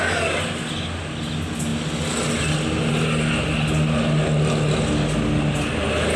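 A motor vehicle's engine running with a steady low hum, growing louder about halfway through.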